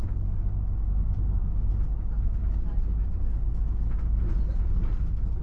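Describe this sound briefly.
Volvo B9TL double-decker bus with a nine-litre six-cylinder diesel and ZF Ecolife gearbox, driving along, heard from inside on the upper deck as a steady deep drone.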